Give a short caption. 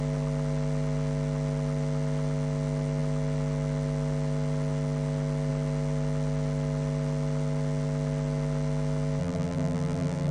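Steady electrical mains hum, several unchanging tones over a faint hiss, with no voices coming through.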